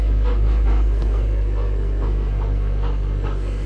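Golden retriever panting close by, a steady rhythm of about three pants a second.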